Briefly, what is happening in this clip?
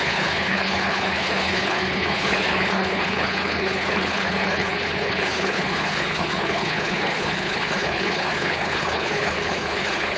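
Forklift engine running steadily while the forklift brings the limb-riser arch over.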